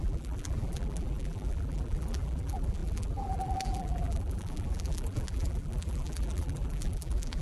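Campfire crackling: irregular sharp pops over a steady low rumble of burning wood. About three and a half seconds in, a single whistled note sounds, falling slightly in pitch.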